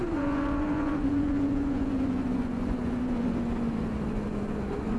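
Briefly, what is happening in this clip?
Inline-four superbike engine on the move.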